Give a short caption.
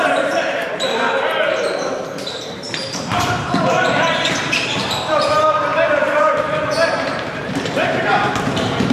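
A basketball bouncing on a hardwood gym floor during live play, with voices calling out across the court throughout.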